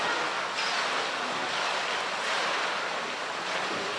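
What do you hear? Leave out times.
Pool water splashing and sloshing in irregular surges as a polar bear wrestles a floating plastic barrel in the water.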